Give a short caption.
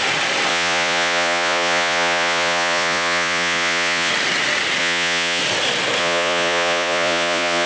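Several battery-powered Plarail toy trains running on plastic track: a steady, dense whirring and rattling of their small motors and gearboxes and their wheels on the track.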